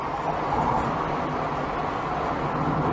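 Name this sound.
car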